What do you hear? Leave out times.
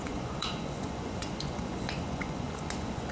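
A person eating close to the microphone: sparse wet mouth clicks and smacks over steady low room noise.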